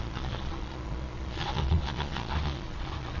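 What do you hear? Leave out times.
Pet gerbil scrabbling and nibbling at a piece of orange.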